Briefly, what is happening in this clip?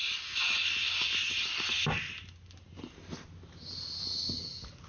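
Air hissing out through the open valve of an inflatable vinyl swim ring as it is pressed to deflate it. A few small handling clicks come first.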